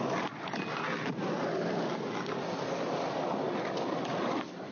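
Skateboard wheels rolling on concrete, a steady loud rumble, with a few sharp clacks about half a second in, just over a second in, and near the end.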